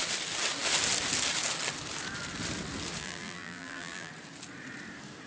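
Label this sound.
rustling leaves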